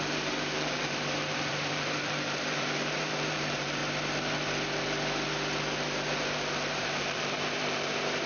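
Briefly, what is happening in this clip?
HK-0104/B bridge saw's water-cooled circular disc cutting through a stone slab: a steady hiss of the cut over a low, even hum from the blade motor.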